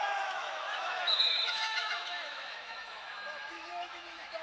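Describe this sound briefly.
Basketball bouncing on a hardwood court during live play, over the voices of players and spectators in the hall.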